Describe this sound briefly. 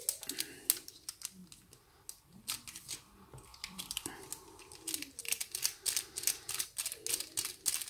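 Irregular small clicks and taps of a metal tool working at the body of an American Lock 1100 aluminium padlock as the lock is handled to be taken apart.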